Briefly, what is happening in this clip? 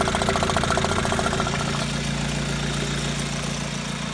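Volkswagen Passat B5's 1.9 TDI (AVB) four-cylinder turbodiesel idling steadily.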